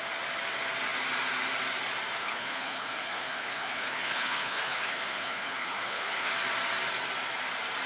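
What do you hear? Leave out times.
Upright vacuum cleaner running steadily on carpet.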